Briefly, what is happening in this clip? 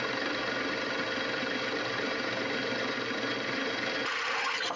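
Electric drill running steadily as a freshly sharpened twist drill bit bores into a metal plate clamped in a drill vise.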